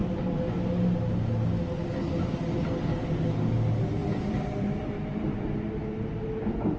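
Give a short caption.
Kintetsu 22000 series ACE limited express electric train running along the platform: a continuous rumble of wheels on rails with a steady electric whine from its motors.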